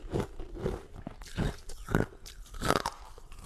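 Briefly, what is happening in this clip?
Close-up crunching and chewing of a thin sheet of ice.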